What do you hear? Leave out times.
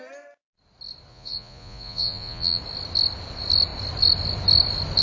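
Insects chirping.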